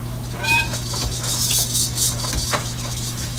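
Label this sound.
baby toy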